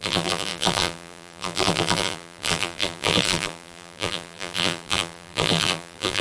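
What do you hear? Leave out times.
Computer keyboard typing in uneven runs of keystrokes, with short pauses between the runs.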